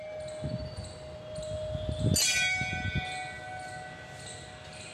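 Temple bell struck once about two and a half seconds in, ringing and slowly dying away. The ring of a strike just before is still sounding at the start.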